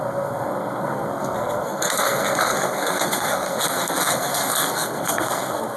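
Dry sticks and brushwood snapping and crackling as a Central Asian Shepherd dog roots and bites through a brush pile. An irregular run of sharp cracks begins about one and a half seconds in, the first one the loudest.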